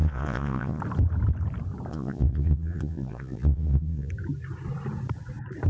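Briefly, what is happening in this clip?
Muffled underwater noise picked up by a phone submerged in a swimming pool.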